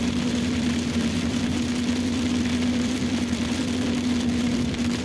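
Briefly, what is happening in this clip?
Steady in-cabin road noise of a Toyota Rush driving in heavy rain: a low engine hum under an even hiss of rain and tyres on the wet road.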